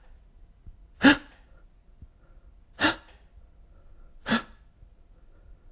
Sound effects > Human sounds and actions
Frightened person exclaiming "Ha!" in a critical moment of fear or surprise. Recorded stereo on ZoomH4.